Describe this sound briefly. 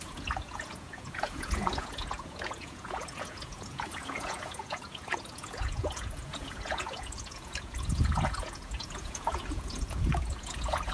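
Small ripples lapping and trickling faintly against a canoe's hull as it drifts on open water.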